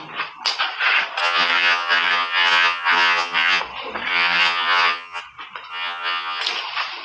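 Refrozen block ice crunching in dense crackling crunches as it is bitten and broken up, loudest from about one and a half to five seconds in and softer near the end.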